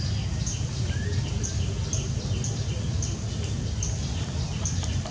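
Forest ambience: a high, thin chirp repeating about twice a second over a steady low rumble.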